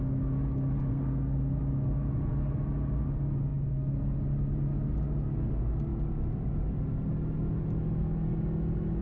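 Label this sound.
car engine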